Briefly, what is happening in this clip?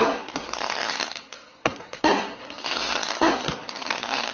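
Black Cat Centurion 105-shot barrage cake firing in sequence from its single ignition.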